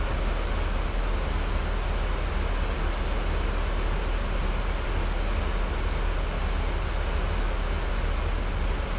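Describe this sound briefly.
Steady airflow and engine noise inside an Airbus A320 in cruise, an even hiss over a heavier low rumble, unchanging throughout.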